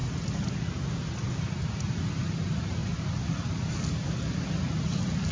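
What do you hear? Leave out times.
Steady low rumble with an even hiss behind it, with no distinct events; the material does not tell whether it is wind on the microphone or distant traffic.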